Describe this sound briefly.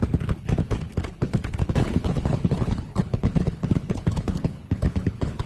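A fireworks finale of 2.5-inch salute shells going off in a rapid barrage of sharp bangs.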